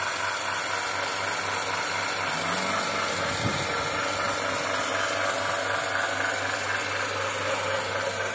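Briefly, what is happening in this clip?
Single-bucket milking machine running: its engine-driven vacuum pump gives a steady mechanical drone with a constant hiss over it.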